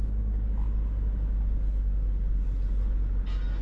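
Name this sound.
engine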